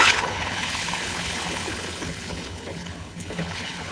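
A wheat-flour puri frying in hot oil: a burst of sizzling as it goes into the oil, then a steady sizzle as it puffs up.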